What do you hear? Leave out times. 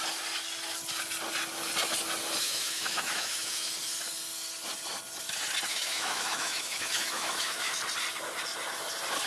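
High-pressure water spray hissing as it blasts the metal frame, wheel and engine housing of a generator. A steady low hum runs underneath.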